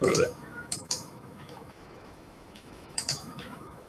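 A few sharp computer clicks: a pair about a second in and another pair just after three seconds. A brief vocal sound comes just before them at the start.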